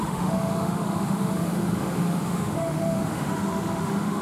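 Idling engines of motorcycles and a minibus waiting close by, a steady low hum of road traffic, with faint steady tones held above it.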